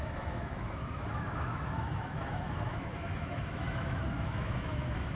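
Steel-track family roller coaster train running along its track: a steady rumble with faint wavering whines over it.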